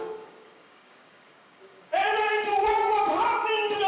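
A man's amplified voice through a microphone in a hall: a held note trails off at the start, a pause of about a second and a half follows, then long, drawn-out preaching phrases resume about two seconds in.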